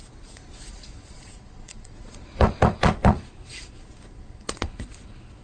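Four quick, sharp knocks from a hard plastic trading-card case being handled on a tabletop, followed by a few lighter clicks near the end.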